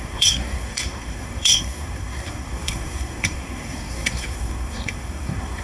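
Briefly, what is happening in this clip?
Machined aluminium brake pedal swung by hand on its pivot, the metal parts knocking together in sharp clicks and clacks.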